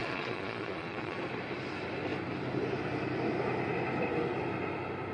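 Diesel-hauled container freight train rolling past on the rails, its last wagons going by as a steady rumble with a low steady hum underneath.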